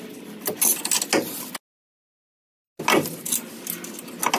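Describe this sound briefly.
Scattered metal clicks and clunks as a Dana 44 differential carrier, its bearings and steel side shims are pushed and knocked against the axle housing while being forced into place.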